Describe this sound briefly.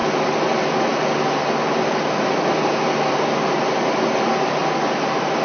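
A single-engine light aircraft's engine and propeller running steadily in flight, heard inside the cabin as a constant loud hum with a steady tone.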